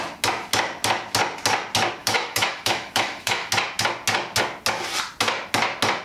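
Wooden rolling pin bashing a chicken breast sealed in a greaseproof-paper seasoning pack on a wooden chopping board: a rapid, steady run of thuds, about four a second, flattening and tenderising the meat.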